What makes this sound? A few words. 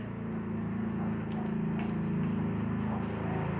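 motor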